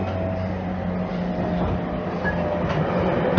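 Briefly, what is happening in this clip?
JR Kyushu 813 series electric train (Toshiba GTO-VVVF motor car) running, heard from inside the car: a steady drone of motors and running gear, with sharp clacks of the wheels over rail joints a few times.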